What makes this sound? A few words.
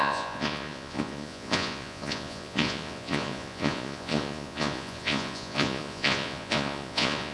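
marching footsteps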